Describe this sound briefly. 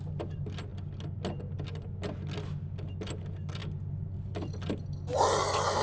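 A steady low drone with scattered sharp crackling clicks.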